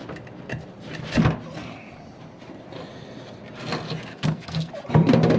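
Irregular scraping and knocking as a hook blade works along the hard, armor-plated belly of a plecostomus (armored catfish) and the fish shifts against a stainless steel sink. There is a sharp scrape about a second in, and the loudest scraping comes near the end.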